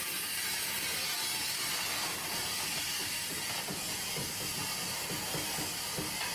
Sound effects > Vehicles
A freight train slowly coming into a freight yard. It is coming around a curve so it is very, very screechy and loud.
city, field-recording, freight, heavy, locomotive, loud, metallic, noise, railroad, rumble, screech, train, transportation, urban